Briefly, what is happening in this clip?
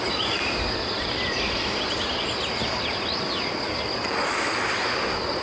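Outdoor rural ambience.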